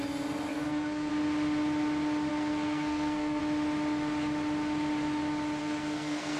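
Fishing boat's engine running steadily, a constant low humming tone with a fainter higher tone above it.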